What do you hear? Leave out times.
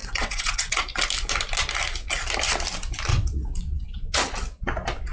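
Foil and plastic trading-card wrapping crinkling and crackling as it is handled, in a quick irregular run of small crackles and clicks.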